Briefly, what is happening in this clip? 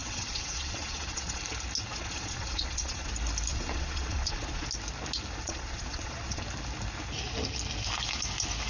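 Soybean kofta balls deep-frying in hot oil in a kadhai.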